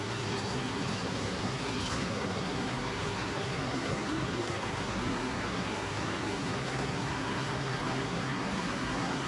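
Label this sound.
reeling machine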